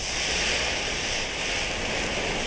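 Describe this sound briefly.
Two Fun Pyramid volcano fountains (small ground fountains) spraying sparks with a continuous hissing, crackling rush.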